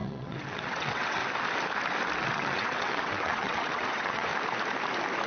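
A large audience applauding, the clapping swelling in as the orchestra's final chord dies away about half a second in.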